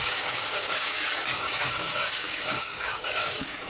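Chopped onions sizzling in oil in a metal saucepan as a metal spoon stirs them, scraping and clicking against the pan; the onions are being softened over low-medium heat. The sizzle drops a little near the end.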